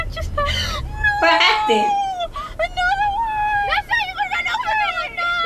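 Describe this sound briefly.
Young women's high-pitched voices laughing and squealing without clear words.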